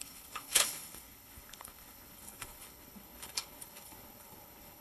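Scattered clicks and light metallic rattles from the sheet-metal chassis and circuit boards of a Dell 1704FPVt LCD monitor being handled while a board is pulled at to free it from its socket. The loudest click comes just under a second in.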